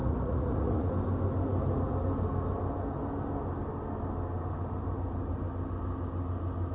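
Steady low rumble of an MBTA commuter-rail diesel locomotive pushing its train past and away, slowly fading, heard from inside a vehicle.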